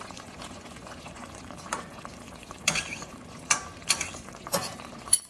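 A metal fork stirring cabbage in a stainless steel pot of simmering cooking liquid: a steady hiss from the pot, with a handful of clinks and scrapes of the fork against the pot, mostly in the second half.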